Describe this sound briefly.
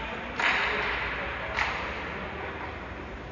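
Ice hockey play in a rink: four sharp knocks of stick, puck and boards, each trailing a brief hiss.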